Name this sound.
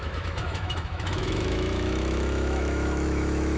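kayak engine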